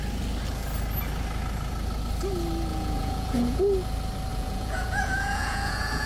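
A rooster crowing, one long drawn-out crow near the end, with a shorter, lower call about three and a half seconds in, over a steady low rumble.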